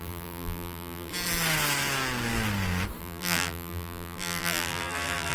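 Engrave-It electric engraving pen cutting into painted wood: a low motor hum that turns into a loud buzzing grind three times as the tip bites, its pitch sagging under the load. The first spell starts about one and a half seconds in, a brief one follows, and a longer one runs until just before the end.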